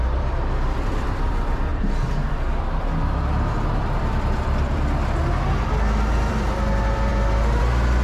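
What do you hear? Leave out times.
U650 tractor's four-cylinder diesel engine running steadily at working speed while pulling a seed drill, heard from inside the cab.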